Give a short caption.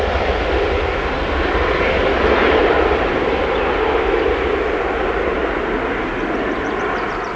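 Boeing 737-800's twin CFM56-7B turbofan engines at takeoff power during the takeoff roll: a steady wide rushing noise over a low rumble.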